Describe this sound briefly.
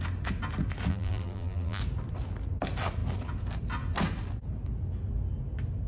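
Pizza cutter wheel rolling through a Neapolitan pizza's crisp, charred crust on a plastic cutting board: a series of crunchy crackles and clicks in several short bursts.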